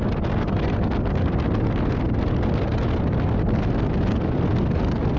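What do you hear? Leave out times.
Wind buffeting the microphone of a camera mounted outside a moving car's door, over the car's running and road noise.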